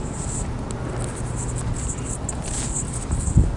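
Insects chirping in short, high-pitched bursts that repeat irregularly, over a steady low rumble, with a single thump about three and a half seconds in.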